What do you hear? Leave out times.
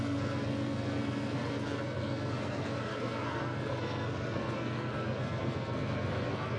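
Freight train passing, led by two BNSF diesel locomotives whose engines run at a steady pitch, with the rolling noise of the double-stack container cars throughout.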